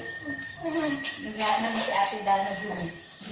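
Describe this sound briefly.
Indistinct chatter of several people talking at once, voices overlapping.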